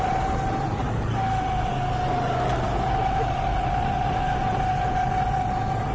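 Rental go-kart's small gas engine running steadily under way: a low drone under a steady high whine that barely changes pitch.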